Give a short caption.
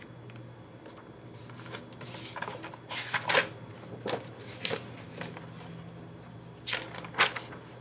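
Pages of a picture book being opened and turned: a handful of short paper rustles and flaps.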